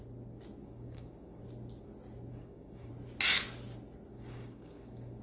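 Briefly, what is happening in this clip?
A kitchen knife cutting a green bell pepper into small pieces, held in the hand over a glass cutting board.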